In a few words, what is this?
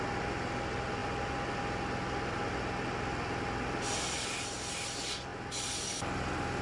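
generator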